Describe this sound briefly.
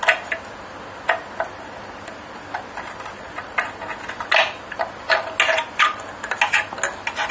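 Irregular light clicks and taps of a small metal tool and plastic parts being handled at the rice grinder motor's wiring connectors.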